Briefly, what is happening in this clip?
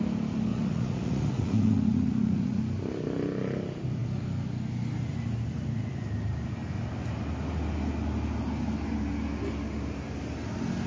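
A motor vehicle engine running, its pitch shifting.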